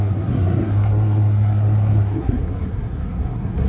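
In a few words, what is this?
boat engine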